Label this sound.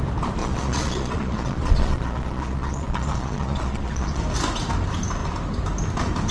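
footsteps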